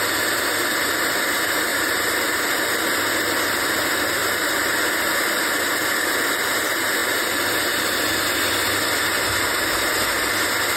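Laifen Swift hair dryer switched on and running, a steady rush of air and motor noise that starts abruptly and grows slightly louder about eight and a half seconds in. Its noise level is neither loud nor very quiet.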